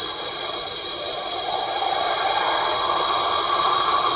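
Hissing noise from the soundtrack, swelling gradually louder, with no voices.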